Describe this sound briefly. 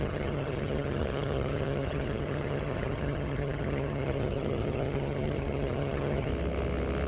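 Paramotor engine and propeller running steadily in flight, a constant loud drone that holds one pitch.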